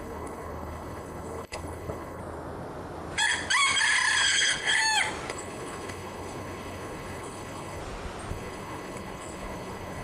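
Red junglefowl cock crowing once, a loud multi-part crow about two seconds long that starts a few seconds in, over a steady faint forest hiss.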